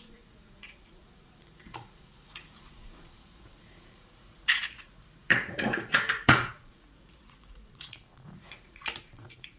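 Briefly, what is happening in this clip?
Eggs being cracked and separated: scattered sharp cracks and crunches of eggshells breaking.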